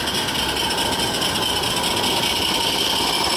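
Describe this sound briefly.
Small 16mm-scale live-steam garden railway locomotive and its coaches running along the track: a steady hiss with the running of the train on the rails, growing louder as it comes closer.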